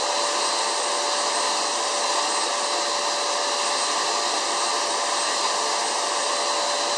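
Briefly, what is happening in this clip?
White vacuum cleaner running steadily with its nozzle pulling at folded futon bedding: a comforter and sheets. An unchanging motor whine with a fixed tone over rushing air.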